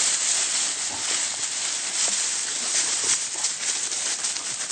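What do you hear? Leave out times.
Pack of grand basset bleu hounds baying on a hare's scent.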